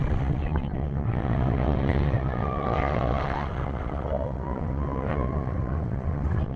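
Loud wind rushing over a hand-held camera's microphone in flight under a tandem paraglider. A faint wavering voice rises over it in the middle.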